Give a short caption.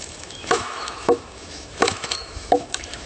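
Wooden club striking wooden wedges driven into a log, splitting it lengthwise.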